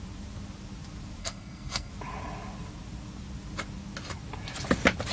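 Bench work with a soldering iron on a small amplifier circuit board: scattered small clicks and taps, a brief soft hiss a little after one and a half seconds in, and a quick run of sharper clicks near the end, over a faint steady low hum.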